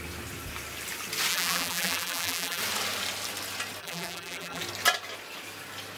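Spaghetti tossed with a wooden spatula in a hot aluminium frying pan: a loud hiss of sizzling liquid for about two seconds, easing off, then a single sharp knock a little before the end.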